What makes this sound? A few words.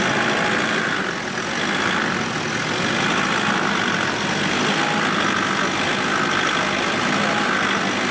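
4WD engine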